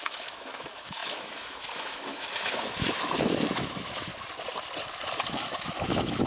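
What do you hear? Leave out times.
A Siberian husky's legs splashing through shallow river water at a run, in quick irregular splashes.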